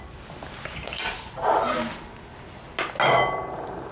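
Stainless-steel saucepan and kitchen utensils clinking and knocking against each other and a glass mixing bowl while hot pudding is poured out of the pan. There is a ringing clink about a second in, a soft scrape, and a sharp ringing knock about three seconds in.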